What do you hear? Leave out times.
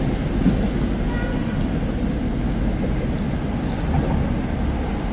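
Steady low rumbling outdoor noise, picked up by a handheld phone's microphone while walking.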